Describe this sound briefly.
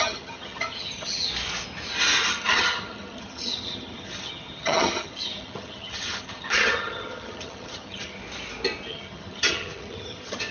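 Metal parts being handled inside a Barrelhouse steel barrel smoker: scattered clanks and clinks, with two sharp bangs.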